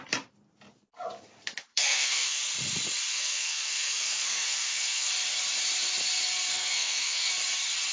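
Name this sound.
hiss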